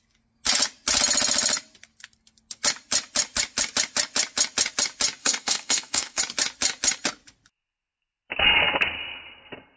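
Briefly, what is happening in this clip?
Tokyo Marui B&T SPC9 gas blowback airsoft carbine firing: a quick string of shots, a short full-auto burst.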